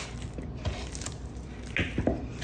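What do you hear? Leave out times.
Hands kneading a stiff, sticky peanut-butter dough in a bowl: soft squishing and pressing, with irregular sharp knocks.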